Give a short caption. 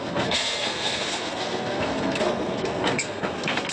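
Narrow-gauge mine cars and a 1926 Whitcomb storage battery locomotive rolling along the rails: a steady rumble of steel wheels on track, broken by frequent clicks and clanks from the wheels and couplings.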